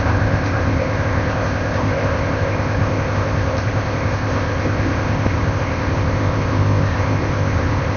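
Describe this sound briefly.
Metal lathe running at a constant speed, its motor and gearbox giving a steady low hum as the four-jaw chuck spins.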